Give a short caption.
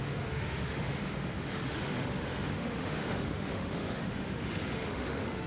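Double-stack intermodal container train rolling past: a steady rumble of the well cars with the wheels clicking on the rails.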